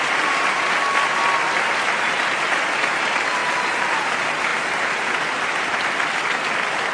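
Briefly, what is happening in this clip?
Theatre audience applauding steadily through a curtain call, an even, unbroken clapping with a few faint shouts or whistles over it.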